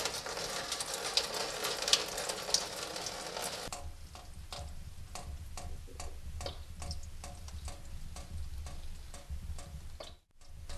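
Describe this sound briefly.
Engine coolant pouring from a Porsche 944's engine-block drain hole and splashing into a metal catch pan.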